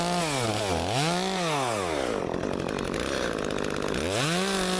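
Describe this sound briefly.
Two-stroke chainsaw cutting through dead plum wood, its engine pitch sagging under load and revving back up again and again.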